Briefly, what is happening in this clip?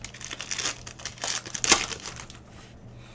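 Foil wrapper of a Panini Prizm basketball card pack crinkling as it is torn open.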